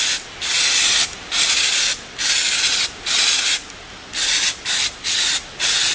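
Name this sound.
aerosol spray can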